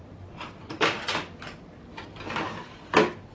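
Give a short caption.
Sticker paper pack and plastic sleeve handled on a desk: scattered knocks and taps as the pack is set down and moved.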